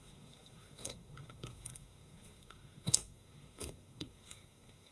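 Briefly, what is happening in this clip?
Clear slime being squished and folded by hand with crushed makeup and glitter mixed in.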